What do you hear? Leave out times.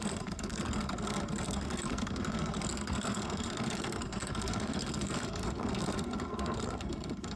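Lego model in-line four-cylinder engine being turned by a hand-crank drill: its plastic parts clatter and rattle steadily as the orange rim knocks against a plate, with a few louder knocks along the way.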